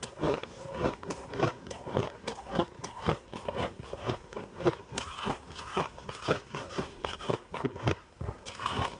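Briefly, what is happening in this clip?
Close-miked biting and chewing of pressed shaved-ice blocks: a dense, continuous run of crisp crunches and crackles as the soft, grainy ice breaks between the teeth.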